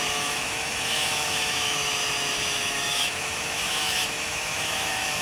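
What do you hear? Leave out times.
Angle grinder running steadily with its disc on a steel knife blade, grinding off rust; a faint, continuous whine whose pitch wavers slightly as the disc is pressed into the metal.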